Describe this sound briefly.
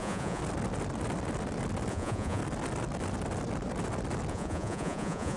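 Steady wind rushing over the microphone with tyre and road noise from a moving car, loud and unbroken.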